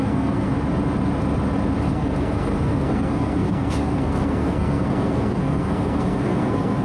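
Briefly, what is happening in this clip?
Onboard running sound of a DB class 633 PESA Link diesel multiple unit under way: a steady rumble of diesel engine and wheels on rail.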